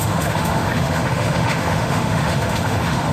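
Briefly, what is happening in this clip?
A wok of chicken afritada stew simmering on the stove: a steady bubbling hiss with scattered faint pops, over a low steady hum.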